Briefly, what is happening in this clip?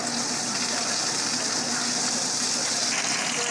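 Pieces of fish sizzling as they fry in oil in a frying pan.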